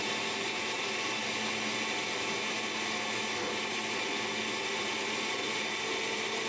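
Electric mixer grinder running steadily at full speed, its steel jar grinding mustard seeds and peanuts with water into a wet paste. Its tone shifts slightly about five and a half seconds in.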